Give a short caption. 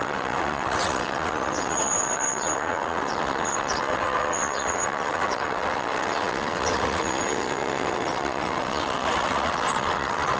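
Outdoor city ambience.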